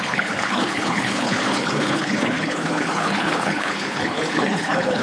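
Steady trickling of water in a fish-pedicure tank, with one sharp click a little under four seconds in.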